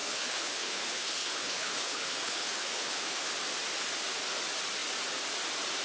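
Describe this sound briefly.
Steady rush of Bambarakanda Falls, Sri Lanka's tallest waterfall: water pouring down a rock face and splashing onto the rocks below.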